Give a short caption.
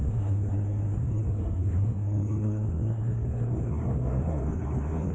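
BMW R1200 GS Rallye's boxer twin engine running under way, with road and wind noise.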